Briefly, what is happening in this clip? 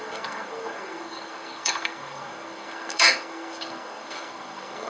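Scattered sharp metallic clicks and taps of hand tools and parts against the motorcycle's metal during hands-on battery work.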